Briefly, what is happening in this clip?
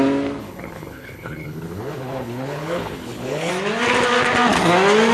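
Rally cars driven hard past at close range one after another, engines revving up and dropping sharply again and again through gear changes.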